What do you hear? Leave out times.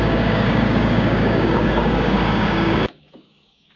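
Kubota MX5200 tractor's diesel engine running steadily under way.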